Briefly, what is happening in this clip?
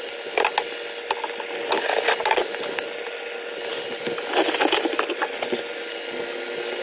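Breaded salmon croquettes shallow-frying in hot oil in a skillet.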